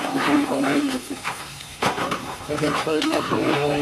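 Onion and garlic frying in oil and ghee in a pan, sizzling steadily while a spoon stirs and scrapes through them. A low pitched tone comes and goes in short stretches over the sizzle.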